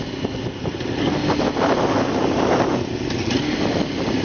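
Yamaha R6 sport bike's inline-four engine running steadily as the motorcycle rides along at cruising speed.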